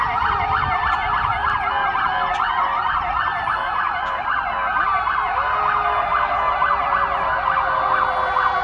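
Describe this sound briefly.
Several emergency-vehicle sirens from fire engines and a police cruiser sounding at once, wails and fast yelps overlapping.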